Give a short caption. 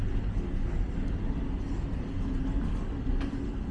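Steady low rumble of a moving airport walkway.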